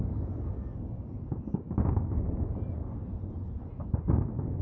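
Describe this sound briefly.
Aerial fireworks shells bursting in a display, a series of booms over a continuous low rumble.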